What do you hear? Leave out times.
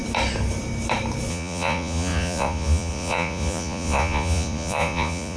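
Wooden rolling pin rolling out chapati dough on a plastic cutting board.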